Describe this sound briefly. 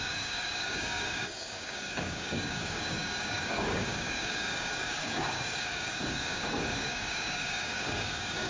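Steady hiss of steam from 2-8-0 steam locomotive No. 630, heard from its cab.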